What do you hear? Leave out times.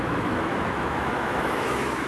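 Road traffic on a city street: a steady rush of tyres and engines as vehicles pass, swelling and easing, with a few short high hisses.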